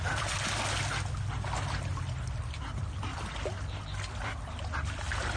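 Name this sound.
duck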